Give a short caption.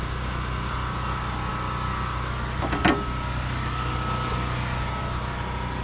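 Makita track saw running on its guide rail, cutting through composite deck boards.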